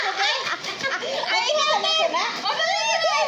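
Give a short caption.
Several children shouting and squealing excitedly over one another, many high voices overlapping without pause.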